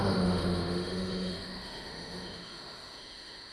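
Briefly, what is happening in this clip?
Insects trilling steadily at a high pitch while the whole sound fades out.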